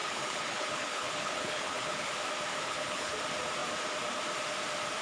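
Air compressor running steadily for a spray-painting setup: an even hiss with a constant whine that does not change.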